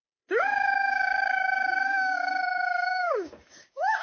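A high voice holds one long, steady note, beginning about half a second in, sliding up into it and falling off at the end after about three seconds.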